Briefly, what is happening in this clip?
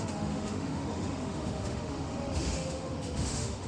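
Inside New World First Bus 6017 on the move: steady engine and road noise, with a faint whine that slides slowly down in pitch.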